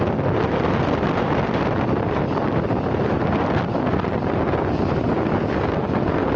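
Wind rushing steadily over the microphone of a moving vehicle, with road and traffic noise underneath.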